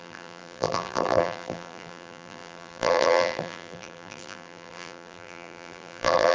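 A spatula knocking and scraping against a small dish and a stainless steel mixing bowl as mustard is scraped out, making sharp clinks with a short ring. The clinks come in three clusters: a few light ones about half a second in, louder ones about halfway, and the loudest near the end.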